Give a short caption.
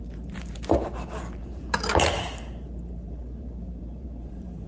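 Chef's knife knocking against a plastic cutting board while slicing tortilla pinwheels.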